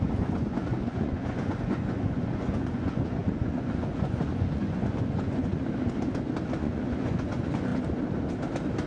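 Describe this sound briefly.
Class 37 locomotive 37109's English Electric V12 diesel engine working hard at the head of the train, heard from the coach behind: a steady loud thrash. Wheels click irregularly over the rail joints.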